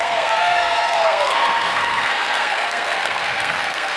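An audience applauding steadily, with a few voices cheering in the first second and a half.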